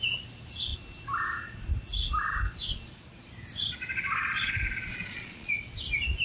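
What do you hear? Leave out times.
Songbirds calling.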